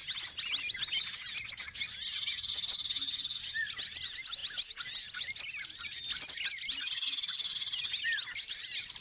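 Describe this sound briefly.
Dense, noisy chorus of small songbirds chirping and twittering rapidly over one another, led by agitated common iora (cipoh) calls: a bird-lure recording for calling in wild birds.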